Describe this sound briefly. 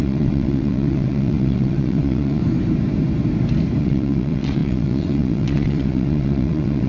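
Steady low roar inside the cabin of a Boeing 737-800 in flight: its CFM56-7B engines and the rushing airflow, heard from a window seat behind the wing.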